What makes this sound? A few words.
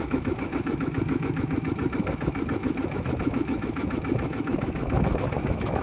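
tractor engine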